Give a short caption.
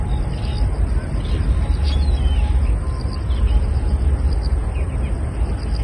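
Steady low wind rumble on the microphone of an open riverside mudflat.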